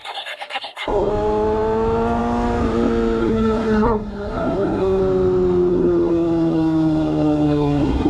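A man laughs briefly, then a Kawasaki Ninja ZX-6R's inline-four engine runs steadily under way, heard from the rider's seat. The note dips briefly about four seconds in, then slowly falls in pitch as the bike eases off.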